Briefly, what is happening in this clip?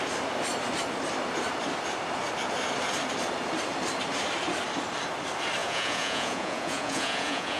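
JR Freight container flatcars rolling past, wheels clattering over rail joints in repeating groups.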